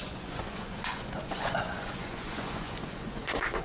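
A man undoing and lowering his suit trousers: a few light metallic clicks and clinks with cloth rustling, and a louder cluster of clinks near the end.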